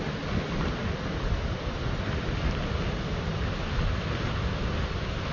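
Steady wind blowing across the open field, an even rushing hiss with no distinct events.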